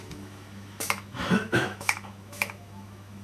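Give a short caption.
Light, irregular taps and clicks, about eight in all, as blue paint is dabbed from a small applicator onto a soft homemade gelatin printing plate on a plastic sheet.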